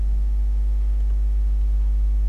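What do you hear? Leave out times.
Steady low electrical mains hum in the recording, with a stack of evenly spaced overtones above it.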